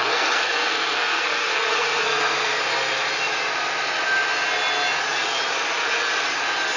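A 4.5-inch angle grinder with a 1/8-inch cut-and-grind disc grinding steadily into a steel weld seam, worked back and forth to cut a groove. It is back-gouging the weld to dig out a line of incomplete fusion.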